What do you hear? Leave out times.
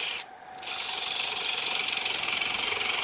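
Belt-driven electric wood lathe running at a steady whine.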